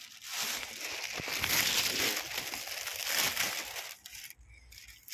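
Thin plastic carrier bag crinkling and rustling as it is handled and pulled open around a cardboard box, dying down about four seconds in.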